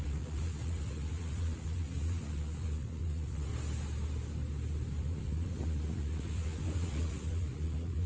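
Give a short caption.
Steady, loud drone of a boat's engine under way, with wind and water noise rushing over the microphone.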